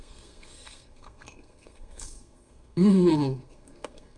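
A person chewing a bite of soft, sticky pecan bun, with small wet mouth clicks, then about three seconds in a loud, short hummed "mmm" that falls in pitch.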